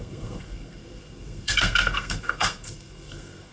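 Hard plastic graded-card slabs being handled: a quick cluster of sharp clicks about one and a half seconds in, lasting about a second, over faint room noise.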